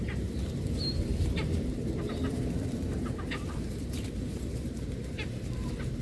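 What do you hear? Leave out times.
Birds calling: soft low calls and a few short high chirps, over a steady low rumble.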